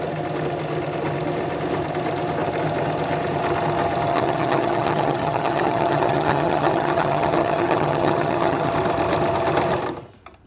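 Empisal Creations domestic electric sewing machine running steadily as it sews a triple stretch stitch, a motor hum with a fast even needle rhythm. It stops near the end.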